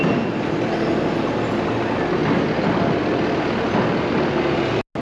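Kubota SVL compact track loader running, its engine and hydraulics a steady mechanical drone as it holds a bulk seed box up on its forks, with a thin high whine that stops just after the start. The sound cuts out suddenly for a moment near the end.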